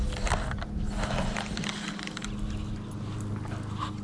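Footsteps crunching over loose rock and gravel, a handful of irregular steps. A steady low hum comes in underneath part way through.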